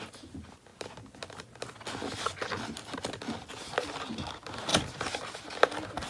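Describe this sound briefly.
Toy packaging being unpacked by hand: crinkling and tearing of plastic and cardboard, with many scattered sharp clicks and rustles.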